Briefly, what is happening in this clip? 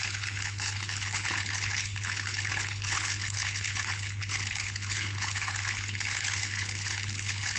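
Luncheon meat sizzling and crackling in a frying pan, with a plastic instant-noodle packet crinkling as it is handled and torn open. A steady low hum runs underneath.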